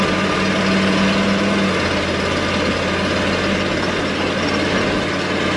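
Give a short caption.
1979 Chevy C20's big-block V8 running steadily as the truck is driven.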